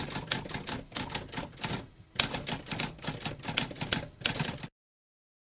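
Typewriter keys clacking in quick succession, with a brief pause about halfway and a louder strike just after it; the typing cuts off suddenly about four and a half seconds in.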